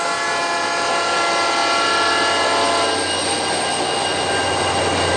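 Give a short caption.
Air horn of a GM GT22 diesel locomotive sounding a series of long blasts with one short blast among them, over the low rumble of the approaching engine.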